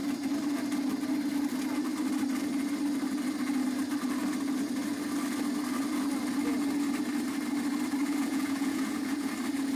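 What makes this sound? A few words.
fruit mill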